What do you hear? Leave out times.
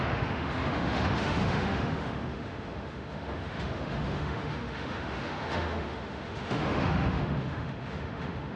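Ship-to-shore container crane's steel structure collapsing.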